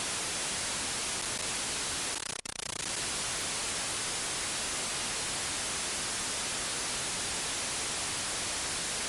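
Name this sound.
static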